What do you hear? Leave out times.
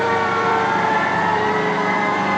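Several fire engine sirens sounding together as the trucks pass.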